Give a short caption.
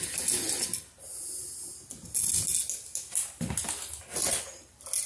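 Hand wire strippers biting into and pulling the plastic insulation off a copper electrical wire: several short scraping, snipping bursts.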